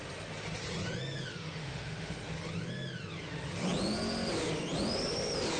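Supercharged 383 Chevy stroker small-block V8 with a 6-71 blower, running and being revved in blips. The blower's whine rises and falls with each rev: two moderate blips first, then from about three and a half seconds in higher, louder revs with a sharper whine.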